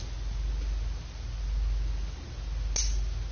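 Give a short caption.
Magnetic rods and steel balls clicking sharply as they snap together, about ten separate clicks, between softer rattling and scraping of the small metal pieces being handled. A steady low hum runs underneath.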